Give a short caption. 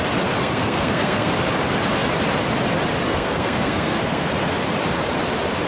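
Ocean surf breaking over dark rocks in a rocky cove.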